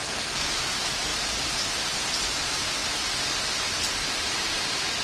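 Steady heavy rain: an even hiss of falling water, with a few single drop ticks.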